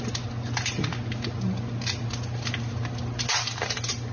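Foil Pokémon booster pack wrapper crinkling and crackling in the hands as it is worked open, a run of small scattered clicks with one louder snap nearly three and a half seconds in.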